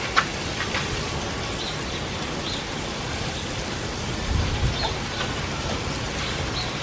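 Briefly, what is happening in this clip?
Fish burgers and green asparagus sizzling steadily on a gas grill's griddle plate. A few sharp clicks of the turning utensil against the plate.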